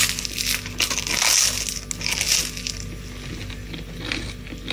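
Crisp grill-toasted bread crackling and crunching as a piece is torn off, loudest about one and a half seconds in, with a few fainter crackles near the end.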